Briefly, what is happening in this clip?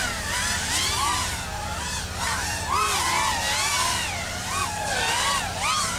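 Several 5-inch FPV racing quadcopters flying together, their brushless motors whining in overlapping tones that swoop up and down constantly with throttle.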